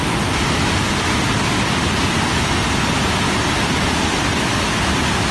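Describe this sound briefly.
Water pouring over a concrete dam spillway: a steady, even rush of falling water.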